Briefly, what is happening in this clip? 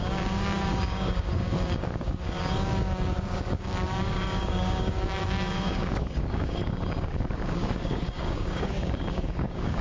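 DJI Phantom quadcopter's electric motors and propellers, heard close from a camera mounted on the drone itself: a loud, steady whir whose pitch wavers up and down as the motors change speed while the drone descends and lands.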